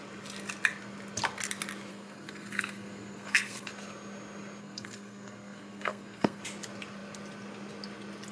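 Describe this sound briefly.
Scattered clicks and knocks of kitchen utensils and packages being handled over a steady low hum. After a cut, beaten egg sizzles in a hot frying pan while it is stirred with chopsticks, the sizzle building in the later part.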